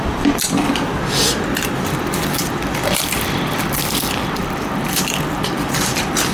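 A person biting into and chewing fried chicken close to the microphone: scattered crunchy bites and wet chewing clicks, the sharpest about half a second in and again around three seconds in.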